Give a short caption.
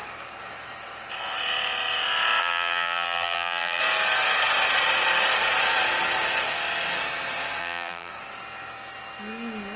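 Skew chisel cutting a wooden tool handle spinning on a wood lathe.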